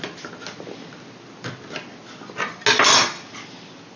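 A steel putty knife prying a glued plywood frame off its spacers makes a run of small clicks and cracks, then a loud crack and clatter about two and a half seconds in.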